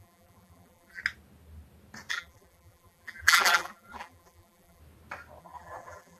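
Small wooden pieces clattering as they are tipped out of a plywood drawer onto the table about three seconds in, with lighter wooden clicks and knocks before and after as the drawer is handled and slid back into the toy box.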